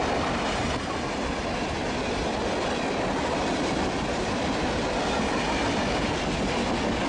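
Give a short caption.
Loaded freight cars of a long mixed freight train rolling past close by: a steady rumble of steel wheels on rail.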